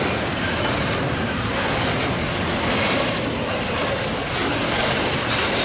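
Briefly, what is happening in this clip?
Intermodal freight train of double-stack container cars and trailer flatcars passing close by: a steady rumble of steel wheels on rail with clicks recurring as the cars roll past.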